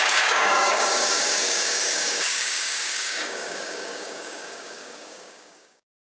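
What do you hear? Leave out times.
1880 Allen portable pneumatic riveter hammering rapidly on a red-hot 3/4-inch rivet to form its head on a boiler smokebox seam, a fast, even rattle of blows.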